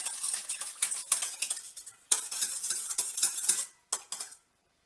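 Wire whisk beating an olive-oil and balsamic dressing in a stainless steel bowl: a rapid clicking of the wires against the metal. It pauses briefly, resumes, ends in a few slower strokes and stops about a second before the end.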